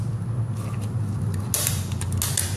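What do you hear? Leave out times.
Carbon-fibre drone frame plates and small metal screws being handled and fitted, giving light scattered clicks and taps with a handful of sharper clacks.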